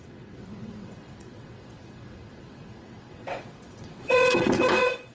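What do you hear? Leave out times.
Doorbell buzzing.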